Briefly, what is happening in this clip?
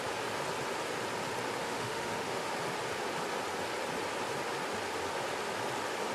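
A small creek's water rushing steadily.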